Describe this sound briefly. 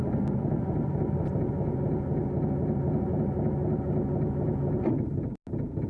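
Motor yacht's engine running steadily while under way: a continuous low engine hum.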